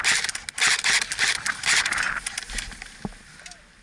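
Rustling and scraping of brush or foliage rubbing against the head-mounted camera and gear as the player moves, with irregular crackly strokes that die down about two and a half seconds in.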